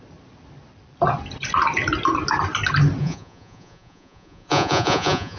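Paintbrush being swished in a plastic cup of rinse water: wet splashing with knocks against the cup for about two seconds, then a quick run of about five clicks near the end.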